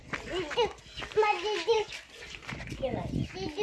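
A small child's voice in short calls and babble, with a low rumble underneath.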